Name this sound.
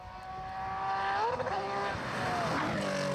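race car engine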